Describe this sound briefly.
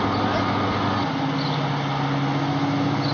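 Diesel locomotive engine running with a steady drone.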